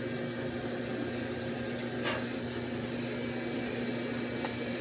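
Steady mechanical hum of running HVAC machinery, an even drone with a low electric tone under it. A brief faint noise about two seconds in.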